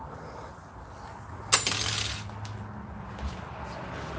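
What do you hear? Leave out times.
Handling noise from setting up a battery charger: scattered clicks and knocks and rustling as an extension cord is unrolled and the charger is connected.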